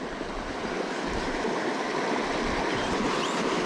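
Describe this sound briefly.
Steady rushing of a small stream's flowing water, mixed with wind, slowly growing a little louder.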